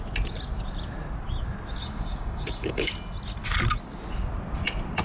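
Scattered sharp clicks of a hand tool turning in the motorcycle's seat bolts, with a brief louder scrape about four seconds in. Faint bird chirps in the background.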